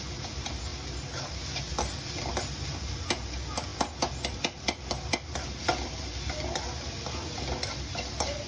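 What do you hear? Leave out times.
Millet noodles being stirred in a hot oiled pan: a steady sizzle under frequent clicks and scrapes of a utensil against the pan.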